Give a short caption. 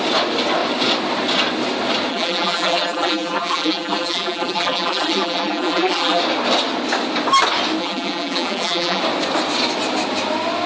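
Rotary bored-pile drilling rig working: its diesel engine and hydraulic drive run steadily, with a whine that rises and falls in pitch.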